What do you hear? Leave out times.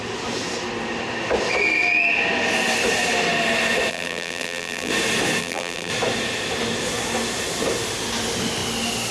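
Meitetsu electric train pulling into the station.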